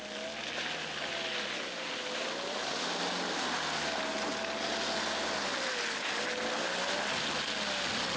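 Land Rover Freelander 2 SUV crawling along a rutted muddy track, its engine running with a pitch that rises and falls as it works over the bumps. Hiss from the tyres and air grows louder as it nears.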